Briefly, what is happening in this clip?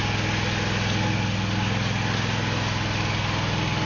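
Gasoline-engine concrete power trowel running steadily at working speed during a finishing pass over a fresh slab.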